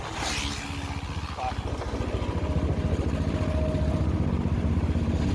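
Motorcycle engines at highway speed: the rider's own bike running steadily, with a short gust of wind on the microphone about half a second in. From the middle on, another motorcycle's engine grows louder as it comes alongside, its pitch rising near the end.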